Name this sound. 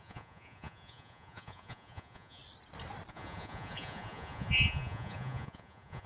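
songbird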